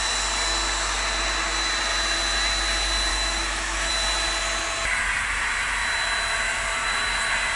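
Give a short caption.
Handheld electric paint spray gun running steadily while spraying paint onto a steel roof truss: a steady whirring hiss with a thin high whine.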